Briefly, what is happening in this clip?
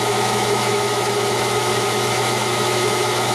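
Metal lathe running steadily at a low spindle speed of about 70 RPM, set up for threading: an even motor and gear hum with several held tones.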